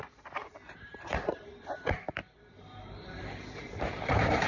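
Cardboard cereal box being handled and its top flap opened: a couple of sharp clicks, then cardboard rustling near the end.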